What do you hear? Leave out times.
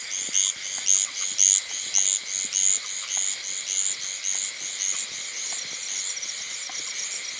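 A night chorus of frogs and insects.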